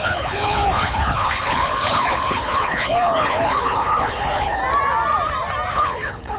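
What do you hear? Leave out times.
Many children shouting and cheering at once, their high voices overlapping into a continuous din.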